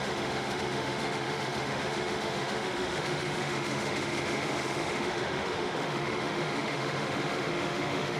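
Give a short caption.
Combine harvester's diesel engine running steadily, a continuous mechanical drone.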